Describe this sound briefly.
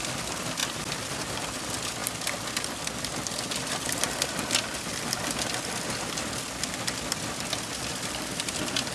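Wood fire crackling: many small sharp pops and snaps, scattered irregularly over a soft steady hiss.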